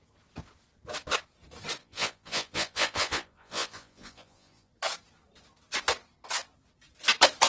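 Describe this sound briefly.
Metal spackle knife scraping setting-type spackle onto and across drywall patches, and scraping against the mud pan as it is loaded. It comes as runs of short, irregular strokes.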